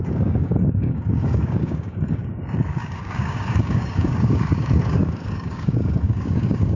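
Wind buffeting the microphone in an uneven, fluttering low rumble.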